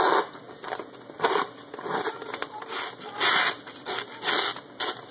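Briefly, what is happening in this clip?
A very sharp handmade knife blade slicing through a glossy paper flyer in an irregular series of short strokes and a few longer cuts, the paper crackling as it is held and turned. The sound is a paper-cutting test of the edge's sharpness.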